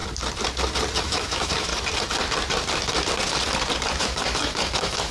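Plastic bag of slaked lime crinkling and crackling as the powder is shaken out of it into a plastic container: a fast, irregular run of sharp crackles that thins out near the end.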